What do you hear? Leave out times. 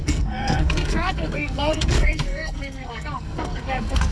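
A car engine running, heard from inside the cabin as a steady low rumble.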